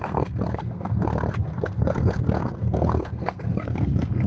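Jeep Grand Cherokee engine running under load while the vehicle is stuck in a muddy ditch, with irregular wet churning and splattering of mud throughout.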